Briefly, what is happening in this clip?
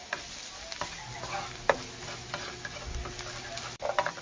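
Sliced red onion and garlic sizzling in oil in a nonstick pan while a black plastic spatula stirs them, clicking and scraping against the pan.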